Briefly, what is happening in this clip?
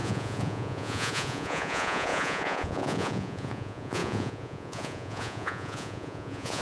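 Coated waterproof tent fabric rustling and crinkling as it is shaken out and handled.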